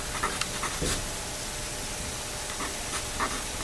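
Pen writing by hand on paper: a run of faint, short strokes as a word is written.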